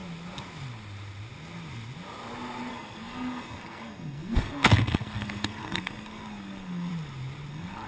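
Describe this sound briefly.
Kawasaki Jet Ski running hard with the throttle worked up and down, its engine pitch rising and falling over and over.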